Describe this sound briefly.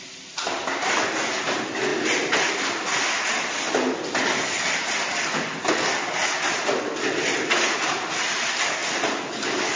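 Tamiya Mini 4WD car on an SFM chassis running laps of a plastic track: the steady whirr of its small electric motor and gears, with frequent clatters as it knocks along the track walls.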